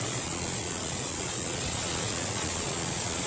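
Steady outdoor background hiss with a constant, high-pitched drone of insects and no other events.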